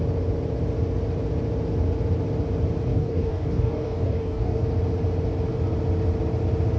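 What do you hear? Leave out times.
Seibu 2000 series electric train running between stations, heard from inside the car: a steady rumble of wheels on rail with a steady whine from the traction motors and gears.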